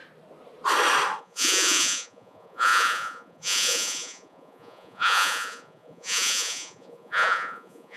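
A man breathing hard through the mouth, gasping in and out, out of breath from an all-out workout. About seven loud, rough breaths come roughly one a second, short sharp ones alternating with longer ones.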